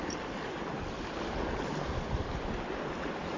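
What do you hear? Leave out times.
Fast, shallow river rushing over riffles, a steady wash of water noise, with wind buffeting the microphone and making an uneven low rumble.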